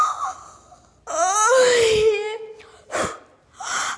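A boy's voice making a long wailing cry that rises in pitch and then sinks, between short breathy gasps.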